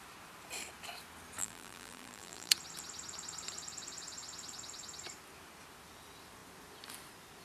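A high, fast-pulsed trill from a wild animal, starting a couple of seconds in and lasting about three seconds, over faint outdoor background. A single sharp click sounds about a third of the way in.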